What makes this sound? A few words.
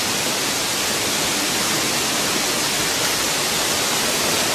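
waterfall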